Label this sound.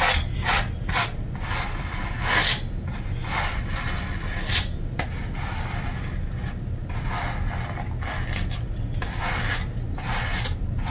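dog brush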